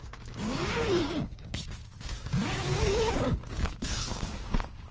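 A zipper pulled in two long strokes, each rising and then falling in pitch, followed by a sharp click near the end.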